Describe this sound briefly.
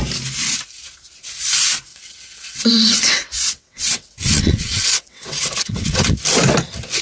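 Scraping and rubbing as wood-stove ash and cinders are swept up off the concrete floor of the ash pit, broken by a few short knocks.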